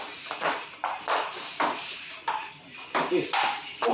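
Doubles table tennis rally: the ball clicking off the paddles and the table top, a sharp tick about every half second.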